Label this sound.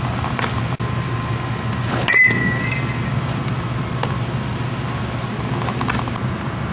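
baseball bat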